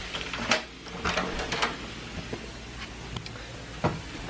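A string of clicks and knocks as a front door and its storm door are unlatched and pushed open, with handling noise in between.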